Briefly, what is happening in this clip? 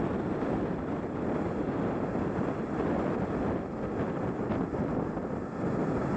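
Wind rushing over a helmet-mounted camera's microphone on a moving electric bike. Under the wind.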